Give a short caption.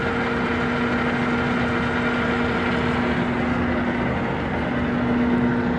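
Martin D-80 heavy-duty lathe running with its chuck turning: a steady mechanical hum carrying a few steady whining tones.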